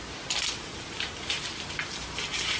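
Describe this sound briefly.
Aluminium foil being folded by gloved hands around a lock of bleach-coated hair while foiling highlights, giving faint, irregular crinkles and crackles.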